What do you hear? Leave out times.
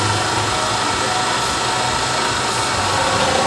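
CNC milling machine cutting solid steel under flood coolant: a steady spindle and cutter whine over the splash of coolant, its pitch strengthening now and then as the cutter works along the part.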